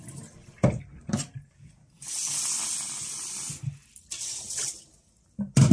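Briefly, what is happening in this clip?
Kitchen tap running and water pouring in a stainless steel sink as sushi rice is rinsed in a rice cooker pot.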